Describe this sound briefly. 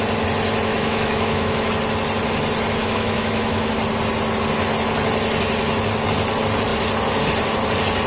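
Oil sizzling and bubbling steadily around flour-battered snapper fillets deep-frying in a frying pan, over a constant low hum.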